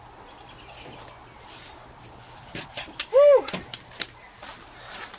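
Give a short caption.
A woman's single high-pitched whoop of celebration.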